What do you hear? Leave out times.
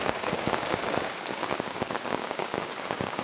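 Steady rain falling through the forest, many close drops pattering.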